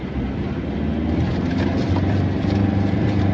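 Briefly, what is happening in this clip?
Car engine running and tyres rolling over a rough, patched concrete road, heard from inside the cabin, with small knocks and rattles from the bumps.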